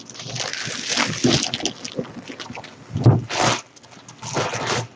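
Plastic shrink-wrap crinkling and tearing as it is pulled off a board game box, with a knock from the box being handled about three seconds in.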